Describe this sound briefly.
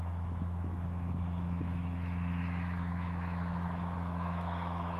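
Reims-built Cessna F172P Skyhawk's four-cylinder piston engine and two-blade propeller at takeoff power as it rolls down the runway and climbs out.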